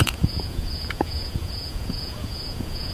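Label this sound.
cricket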